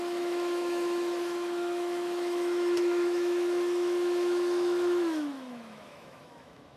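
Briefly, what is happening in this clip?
Vintage Fantom Thunder vacuum cleaner motor running with a steady high whine.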